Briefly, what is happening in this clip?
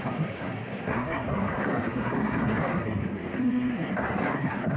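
Heavy diesel engine running steadily.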